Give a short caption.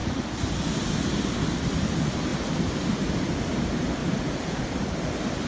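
Rough surf breaking and washing up the beach in a steady hiss, with wind rumbling on the microphone.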